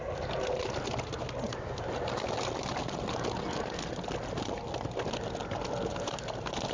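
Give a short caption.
Wet nylon mesh of a keepnet and a weigh sling being handled as fish are tipped from one into the other: rustling and crinkling with many small, irregular clicks and crackles.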